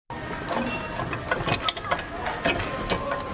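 Candy vending machine's lollipop mechanism working, with irregular ratchet-like clicks and plastic knocks as a lollipop is delivered into the out chute. There is a brief dead gap just at the start.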